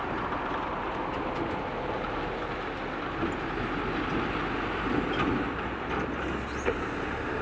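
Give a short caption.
Lorries and cars starting off and driving over a railway level crossing, their engines rising in pitch as they accelerate away.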